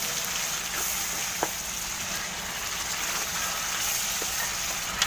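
Ground pork and onions sizzling steadily in hot oil in a wok as they are stirred with a wooden spatula, which clicks against the pan twice.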